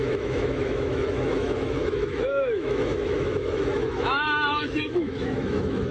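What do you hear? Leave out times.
An engine running steadily.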